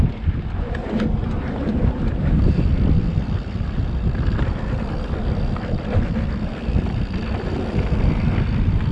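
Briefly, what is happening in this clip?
Mountain bike ridden along a dirt singletrack, heard from a bike-mounted action camera: steady wind buffeting on the microphone over tyre rumble and the bike rattling on the rough trail.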